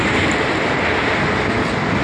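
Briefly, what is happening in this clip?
Wind buffeting the microphone: a steady rushing noise.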